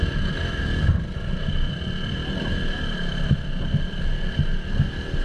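Motorcycle riding slowly over a rough gravel track, heard from the handlebar camera. Its engine rumbles low, with irregular thumps and a steady high whine over it.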